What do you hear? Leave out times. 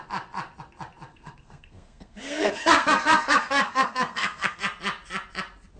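A man laughing hard in rapid, pulsing peals.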